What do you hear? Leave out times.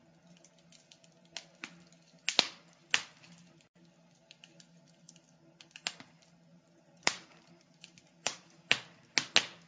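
Burning logs in a fireplace crackling: irregular sharp pops and snaps, a few of them much louder, over a faint steady hum.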